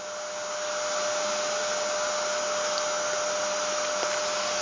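Steady background hum and hiss, with one steady mid-pitched tone running through it.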